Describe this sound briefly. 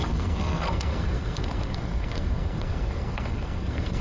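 A cast with a spinning rod and reel: a click.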